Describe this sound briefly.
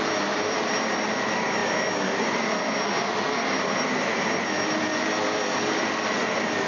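AEG Nimble bagless upright vacuum cleaner switched on in carpet mode, its suction motor and brush roll motor running steadily with a high whine as it vacuums the carpet.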